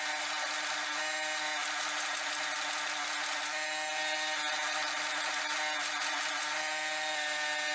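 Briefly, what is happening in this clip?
Forging press running steadily, its motor and hydraulic pump giving a constant mechanical whine over a rushing noise as it presses a hot steel billet.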